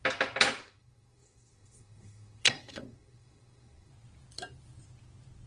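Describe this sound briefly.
Metal clinks and knocks of a sliding patio door's handle and plate being fitted back against the aluminium door frame: a few sharp separate taps.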